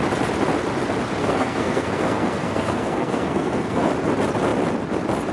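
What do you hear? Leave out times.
Steady rush of wind over a microphone held out of the window of a moving High Speed Train carriage, mixed with the train's running noise on the track.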